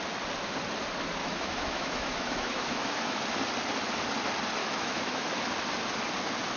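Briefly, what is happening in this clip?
Small mountain-stream waterfall splashing over rocks, a steady dense rushing of water.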